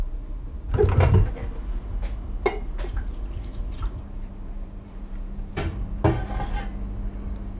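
Kitchen clinks and knocks: a glass coffee carafe and a ceramic mug being handled, then a metal spoon against a pot and bowl, with the loudest clatter about a second in. A faint steady hum comes in about halfway.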